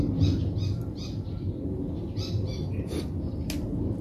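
A bird calling in a run of short high chirps, in two small groups, over a steady low hum; two sharp clicks near the end.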